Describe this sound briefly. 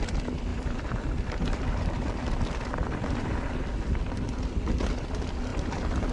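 Giant Trance 3 full-suspension mountain bike ridden fast down a dirt singletrack: wind rushing over the camera microphone, the knobby tyres rumbling over the dirt, and the bike's chain and parts rattling with many short clicks over bumps.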